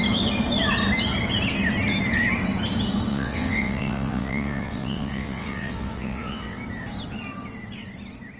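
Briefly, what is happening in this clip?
Several songbirds chirping and twittering over a steady low hum.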